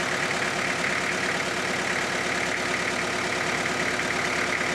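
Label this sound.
tractor engine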